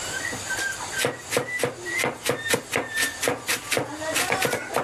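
A cleaver chopping roasted meat in a quick, steady run of sharp blows, about four a second, starting about a second in.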